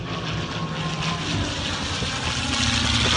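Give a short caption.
Piston-engine propeller fighter planes flying past in formation.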